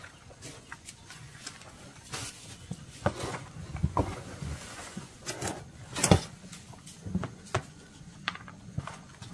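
Irregular knocks, scrapes and rustles as a metal pot and bananas are handled inside a plastic tub, with the loudest knock a little past the middle.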